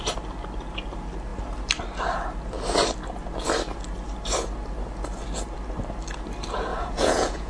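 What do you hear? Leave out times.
Close-up eating sounds of spicy, sauce-coated sheep offal: wet, irregular bites, chewing and lip smacks, over a steady low hum.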